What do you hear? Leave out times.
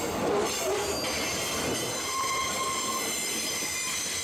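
Freight train of covered hopper cars rolling past on a curve, its wheels squealing against the rails in several steady high tones, over the rumble and clatter of the wheels on the track.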